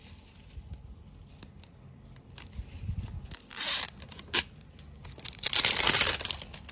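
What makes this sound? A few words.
packaging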